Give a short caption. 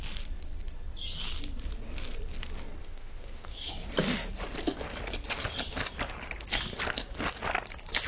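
Close-up eating sounds. First, fingers squish and mix fried rice through Manchurian gravy.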